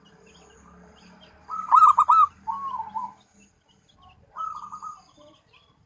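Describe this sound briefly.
Zebra dove (perkutut) cooing.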